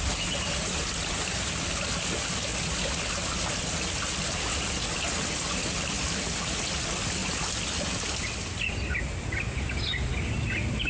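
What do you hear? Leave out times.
Steady hiss of light rain falling on trees and foliage.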